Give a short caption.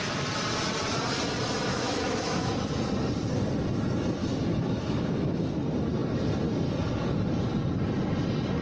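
Four JetsMunt 160 model gas turbines of a giant 1/5-scale Avro Vulcan RC jet, flying past with a loud jet rush whose pitch shifts as the aircraft passes.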